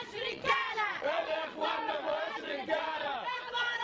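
Women shouting loudly and angrily in a crowd, several high-pitched raised voices overlapping without a break.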